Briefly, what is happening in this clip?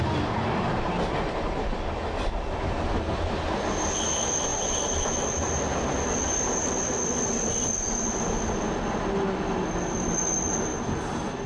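Hankai Tramway Mo 351-series tram running.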